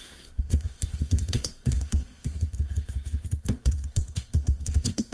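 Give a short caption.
Typing on a computer keyboard: quick, uneven runs of key strikes.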